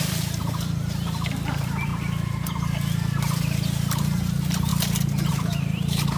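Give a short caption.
Chickens clucking, with twigs and leaves crackling and snapping as fruit is picked from the branches.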